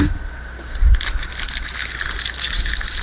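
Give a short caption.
Baseball trading cards being handled and slid through by hand.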